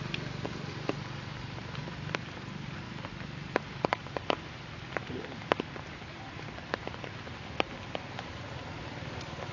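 Water drops falling from the trees after rain, landing as scattered, irregular sharp ticks on leaves and wet ground, a few every second, over a faint steady low hum.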